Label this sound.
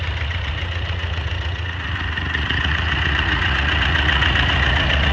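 tractor engine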